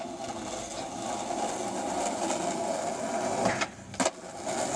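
Skateboard wheels rolling over asphalt with a steady rush. A little over three and a half seconds in comes the pop of the tail as the board is kicked into a flip trick, then a brief hush while it is in the air, then the sharp clack of the landing about half a second later.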